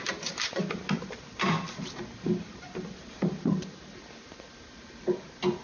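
Irregular sharp clicks and knocks from a paper stack being handled on the metal table of a Nagel Multinak FS stapler and from its stapling heads being handled. The loudest knock comes about one and a half seconds in, with a few softer thuds near the end.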